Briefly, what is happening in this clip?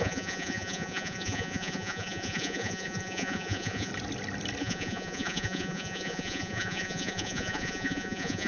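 Aquarium water bubbling and trickling steadily from the tank's air bubbles and filter, a constant fizzing splash with fine crackles.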